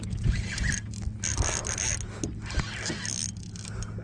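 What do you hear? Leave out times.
Spinning reel being cranked in short spells against a large hooked fish, its gears whirring and scraping, over a steady low hum.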